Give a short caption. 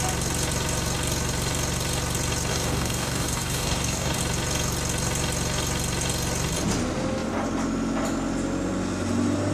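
Diesel bus engine heard from inside the saloon: it idles steadily at a stop.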